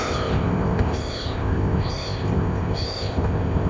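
Cat mewing: short, high-pitched cries repeated about once a second.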